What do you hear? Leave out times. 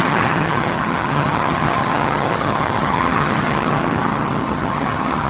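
Road traffic: several vehicles passing one after another in slow swells, with wind noise on the microphone.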